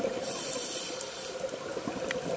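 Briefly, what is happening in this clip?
Scuba regulator breathing heard underwater.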